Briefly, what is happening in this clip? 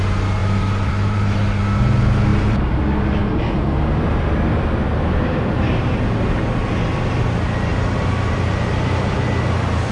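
Hino 500 truck's diesel engine running steadily under load, heard from inside the cab.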